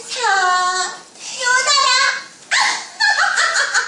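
A high-pitched human voice making wordless calls in several bursts, its pitch sweeping up and down.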